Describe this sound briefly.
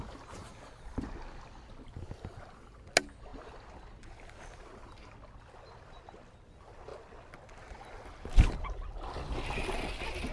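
Small waves lapping against a fishing boat's hull with light outdoor air noise.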